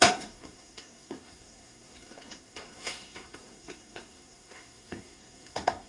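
A saucepan knocked down onto a glass-top electric stove, followed by scattered small clicks and taps over a low hiss, and a spatula tapping in the pan twice near the end.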